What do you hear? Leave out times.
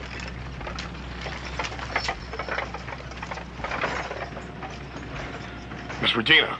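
Horses and a hitched wagon team moving on a dirt street: irregular hoof clops with the creak and knock of harness and wagon wood.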